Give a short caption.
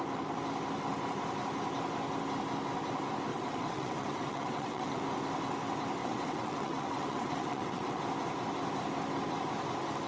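Mack CV713 winch truck's diesel engine idling steadily, with a constant tone over the engine's running.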